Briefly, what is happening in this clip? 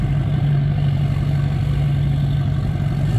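Powerboat engines idling loudly and steadily as the boat is powered onto its trailer.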